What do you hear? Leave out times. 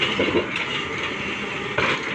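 Hyundai 245LR long-reach excavator working: the diesel engine and hydraulics run steadily, with frequent irregular knocks and clanks over it.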